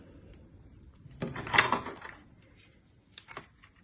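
Clear plastic egg carton crinkling and clicking as it is handled and string is threaded through a hole in it, with one louder rustle in the middle and a few light clicks near the end.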